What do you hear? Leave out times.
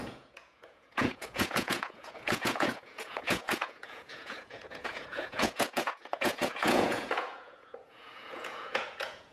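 Stihl MS290 chainsaw with an MS390 top-end kit being pull-started over and over: a dozen or so short bursts of recoil-starter pulls and cranking.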